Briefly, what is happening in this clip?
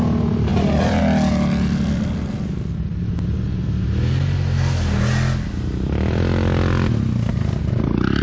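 Several ATV engines passing close one after another, each pass rising and falling in pitch as the quad revs by, over a steady low engine drone.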